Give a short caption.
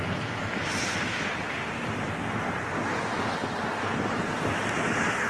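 Wind rushing steadily over the microphone.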